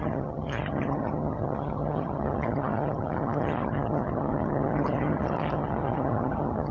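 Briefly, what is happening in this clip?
Sea water lapping and sloshing against the hull of a small boat in a steady wash, with a few light knocks now and then.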